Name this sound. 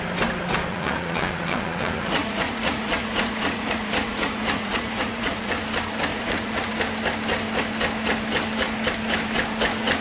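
machine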